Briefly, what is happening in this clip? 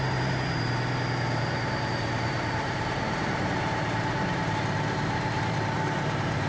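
Heavy truck's diesel engine running, heard inside the cab, its engine note stepping up and down in pitch several times as it works. A high whine rises and falls over it.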